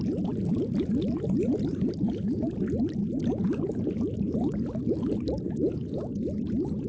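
Bubbling water: a steady, dense stream of quick, low blips, each rising in pitch, over a soft watery rush.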